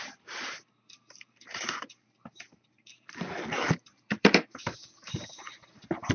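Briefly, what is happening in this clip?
A cardboard shipping case being handled and opened: several separate scrapes and swishes of cardboard.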